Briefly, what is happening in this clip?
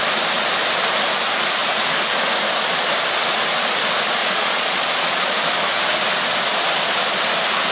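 Mountain stream rushing over mossy rocks in small cascades and waterfalls: a steady, even splashing.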